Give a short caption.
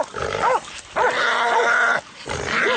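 Hunting dogs barking over and over at a wild boar hog they have caught or bayed, short sharp barks coming in clusters.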